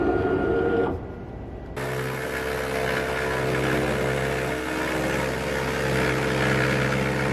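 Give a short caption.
Wood-router spindle on a homemade gantry CNC router cutting a template out of OSB sheet: a steady high-speed whine with cutting noise.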